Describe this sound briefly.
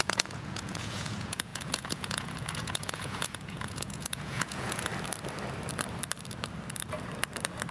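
Small twig fire crackling inside a stainless steel folding wood stove, a dense run of quick sharp cracks and pops, with sticks being laid on.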